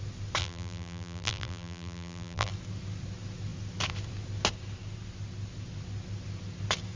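Steady low hum and hiss of an old film soundtrack, broken by six short, sharp clicks or taps at uneven intervals.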